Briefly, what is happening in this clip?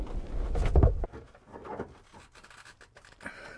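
An exhaust diesel particulate filter being wrestled out from under a car: irregular metal knocks, scrapes and clunks as it catches against the subframe.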